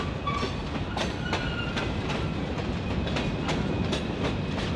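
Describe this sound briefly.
Freight cars rolling past with a steady rumble and the clicking of wheels over rail joints.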